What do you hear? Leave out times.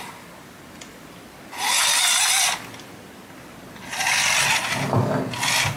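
WPL C24-1 mini RC crawler's electric motor and geared drivetrain whirring in short bursts with pauses.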